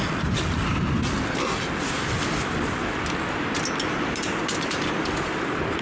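Steady wind noise through a snowy forest, with a few light clicks and crunches scattered through it.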